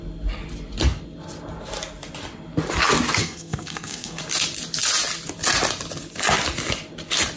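Panini Adrenalyn XL trading card pack wrapper crinkling and tearing as a fresh pack is taken from the box and ripped open, a run of sharp rustles starting about two and a half seconds in. Before that, a few soft clicks of cards being handled.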